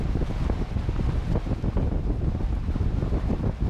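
Airflow buffeting the microphone of a camera mounted on a moving human-powered aircraft: a loud, uneven, gusting rumble.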